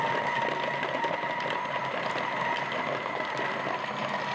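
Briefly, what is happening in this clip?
Philips HR7776 food processor with its chopping blade cutting quartered onion. A few clicks and knocks come as the onion pieces go into the bowl.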